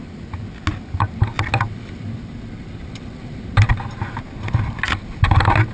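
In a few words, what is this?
fishing gear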